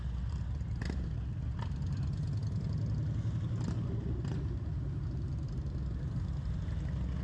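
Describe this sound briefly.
Steady low rumble of motorcycle engines running and riding along the street.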